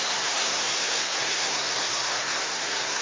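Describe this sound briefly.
Steady rushing rumble of a Hornby model train running round its track, heard up close through a camera riding on the train.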